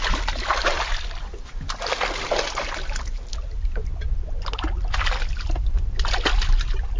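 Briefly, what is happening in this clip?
Water splashing in several short, noisy bursts with small clicks, over a low steady rumble.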